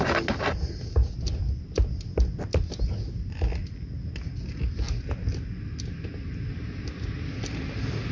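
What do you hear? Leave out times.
Hands handling a stripped wire and a plastic butt connector.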